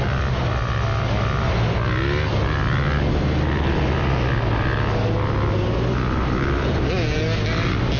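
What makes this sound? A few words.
motorcycle engine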